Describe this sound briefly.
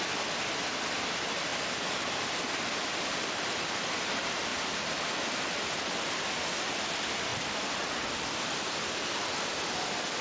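Steady rushing of muddy storm runoff pouring down a hillside in a small cascade of floodwater.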